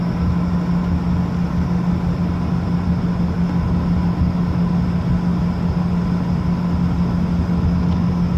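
Steady drone of an airliner's engines at taxi power, heard inside the passenger cabin, with a constant deep hum and no change in pitch.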